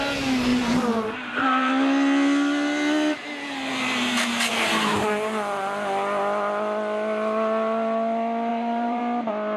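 Race car engine at full throttle accelerating up a hillclimb course. Its note climbs and then breaks at each of several gearchanges, and it falls in pitch as the car passes and pulls away.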